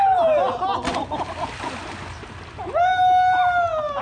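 A high shout, then a child hitting the water of a swimming pool with a splash about a second in, followed by water noise. Near the end, a long, high yell.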